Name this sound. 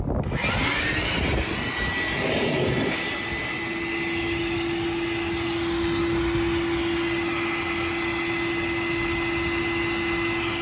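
shop vacuum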